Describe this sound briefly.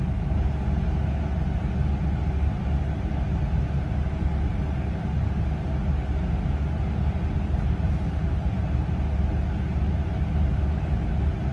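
London double-decker bus standing at a stop with its engine idling, heard from inside on the upper deck: a steady low rumble that holds even throughout.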